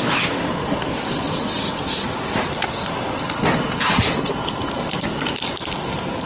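Handling noise as a leather belt is moved and slid about on a wooden tabletop, with soft brushing and knocks, then a few sharp little clicks near the end as the metal buckle is picked up and handled.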